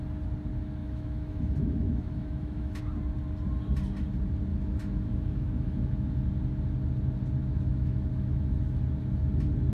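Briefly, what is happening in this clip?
Cabin sound of a Hitachi intercity train moving through a station: a steady low rumble from the wheels and running gear with a constant hum, and occasional sharp clicks.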